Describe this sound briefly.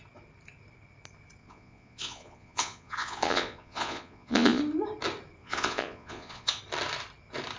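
Close-miked eating: chewing and biting with crisp crunches, typical of crispy pork rinds eaten with rice noodles.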